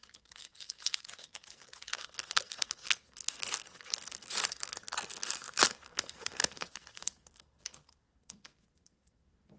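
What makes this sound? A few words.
card pack wrapper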